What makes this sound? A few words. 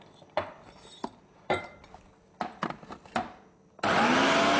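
food processor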